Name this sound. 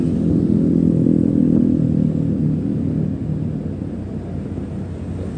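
motorcycle engine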